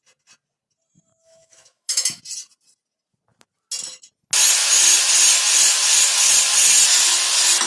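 A ceramic wall tile being cut along a marked line: a loud, harsh, continuous scraping that starts abruptly about four seconds in and lasts about three seconds, after a couple of short scrapes.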